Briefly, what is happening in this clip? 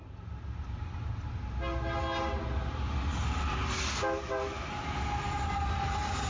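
Diesel locomotive's multi-chime air horn sounding four separate blasts.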